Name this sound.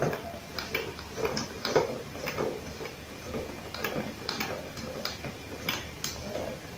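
faucet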